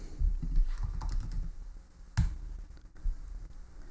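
Computer keyboard typing: a run of soft, irregular key clicks, with one louder click a little past halfway.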